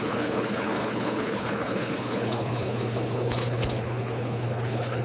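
A steady low hum, with a short patch of faint clicks and rustles in the middle.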